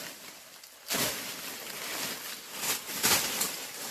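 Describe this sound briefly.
Footsteps and brushing through dense undergrowth: dry leaves and twigs rustling, with sharp snaps and cracks at irregular intervals.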